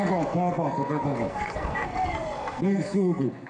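A voice amplified over loudspeakers, speaking in short phrases, with a burst near the start and another about two and a half seconds in.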